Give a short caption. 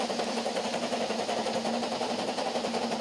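Narrow-gauge steam train on the move, heard from an open carriage window: the coach's steady rumble and rattle along the track.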